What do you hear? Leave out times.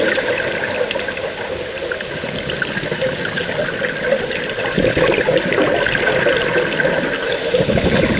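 Scuba diver breathing through a regulator underwater.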